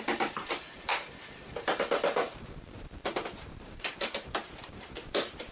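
Scattered light clicks and taps of a screwdriver on the metal fuel pump access cover and its screws in a car's floor pan, with a quick run of four clicks about one and a half seconds in. The carpet is then laid back over the cover, and the sound cuts off near the end.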